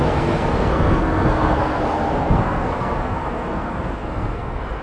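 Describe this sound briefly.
Kubota M5-09 tractor's diesel engine running steadily as the tractor drives away, its sound fading with distance.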